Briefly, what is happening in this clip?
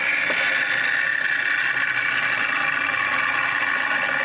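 Angle grinder mounted as a pendulum saw, running with a steady high whine.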